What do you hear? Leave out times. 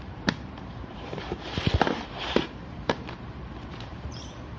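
Scattered clicks and knocks of hard plastic as a cable-reel extension socket is handled on a tile floor and its plug is worked out of the socket.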